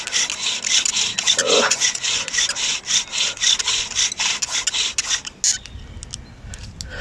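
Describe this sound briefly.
Bow drill at work: a dry wooden spindle, spun by a sawing bow, grinds in a notched wooden hearth board in a fast, even rhythm of friction strokes.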